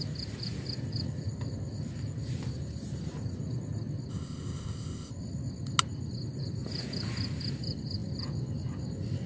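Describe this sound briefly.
Insects chirping in repeated high, pulsing trills, over a low steady rumble. A few sharp clicks cut through.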